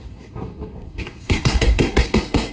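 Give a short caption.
Hand tapping an upturned plastic mixing bowl to knock the last of the bread flour out into a bread machine pan. There are two single knocks.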